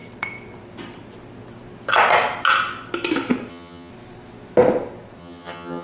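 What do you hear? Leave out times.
Kitchenware being handled: a series of separate clinks and knocks of dishes and cutlery.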